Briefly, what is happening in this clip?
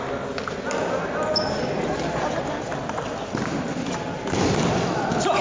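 Table tennis ball clicking off the bats and the table during a rally, a series of short sharp knocks, against a background of voices in a large hall.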